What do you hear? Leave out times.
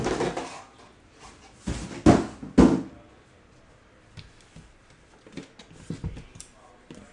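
Trading-card hobby box being handled and unpacked on a table: cardboard box and metal tin knocked, slid and set down, a string of taps, rustles and scrapes.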